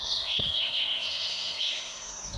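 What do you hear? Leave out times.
Songbirds singing over and over in short, rapid trilled phrases.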